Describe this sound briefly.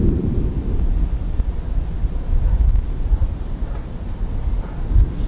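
Wind buffeting the microphone, a steady low rumble, with leaves rustling close by.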